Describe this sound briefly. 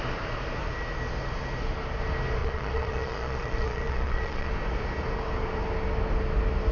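Jet engines of a Boeing 777-200ER airliner at takeoff power during the takeoff roll.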